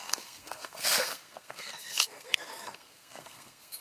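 Small dogs close by: a short breathy burst about a second in, a faint high-pitched squeak around two seconds in, and a sharp click soon after.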